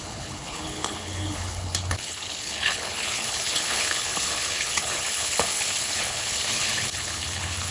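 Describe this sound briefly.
Chilli-marinated prawns frying in hot oil in a nonstick pan.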